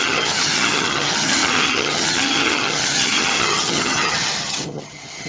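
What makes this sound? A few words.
electric train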